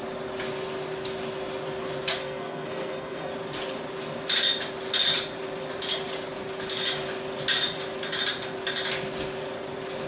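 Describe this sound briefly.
Steel chain of a chain hoist clinking as it is worked, with the hoist run out of chain.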